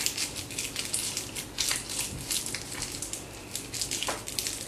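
Plastic piping bag crinkling as its filled end is twisted shut and tied in a knot by hand: a run of faint, soft crackles.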